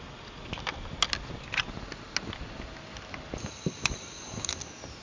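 Scattered light clicks and taps as spring clamps and small plywood pieces are handled and set down on a table saw's metal top during glue-up.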